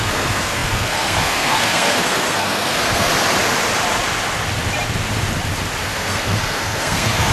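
Small waves washing up on a sandy beach, a steady hiss of surf, with wind buffeting the microphone in low rumbles.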